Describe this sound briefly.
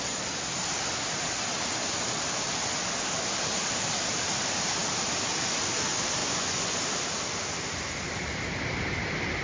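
Waterfall on a mountain stream in high water: turbid water rushing and foaming down cascades of layered rock, a steady full rushing sound.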